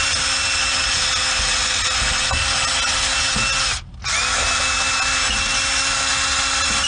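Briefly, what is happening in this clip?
Handheld power tool motor running steadily at one pitch while cleaning oily grime off the rear differential's pinion flange area.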